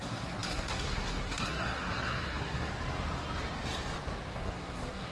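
Steady street traffic noise: a low rumble and hiss, with a few faint clicks in the first two seconds.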